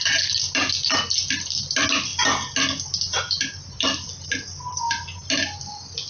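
Tempering of mustard seeds, cumin and split dals spluttering in hot oil in a wok, with irregular sharp pops and crackles over a low sizzle.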